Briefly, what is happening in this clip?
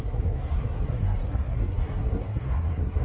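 Wind buffeting the camera's microphone: a loud, steady low rumble with no break, as on a camera carried at speed in a bicycle race.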